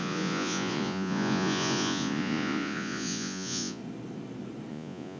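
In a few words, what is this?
broom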